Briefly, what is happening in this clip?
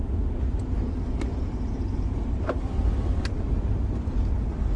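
Car engine and tyre rumble heard from inside the cabin as the car drives slowly along the road.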